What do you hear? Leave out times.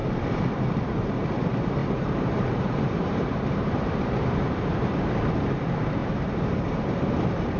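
Steady road noise of a car cruising at highway speed: tyre noise and a low engine hum, even and unchanging.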